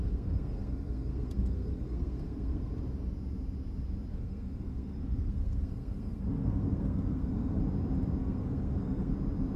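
Car running on the road: a steady low engine and road rumble, growing a little fuller about two-thirds of the way through.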